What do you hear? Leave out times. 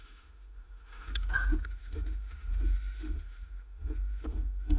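Wind buffeting the microphone with a heavy, uneven rumble, while choppy water slaps and gurgles right at the microphone. Irregular splashing knocks come and go.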